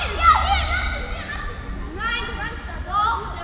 cologne, bruesseler platz, in front of church
fussball spielende kinder, windgeräusche in den bäumen, orgelmusik dringt durch das kirchenportal
soundmap nrw
- social ambiences/ listen to the people - in & outdoor nearfield